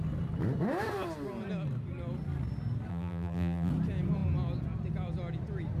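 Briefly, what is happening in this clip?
Crowd voices over the steady low rumble of vehicles moving slowly through a street crowd.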